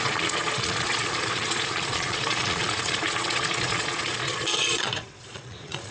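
A pot of fish stew boiling, with steady bubbling and crackling. About four and a half seconds in, a glass pot lid is set on with a brief clatter, and the bubbling is muffled after that.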